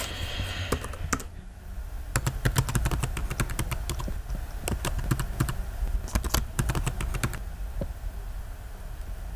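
Typing on a laptop keyboard: quick runs of key clicks in several bursts, thinning to a few single taps near the end.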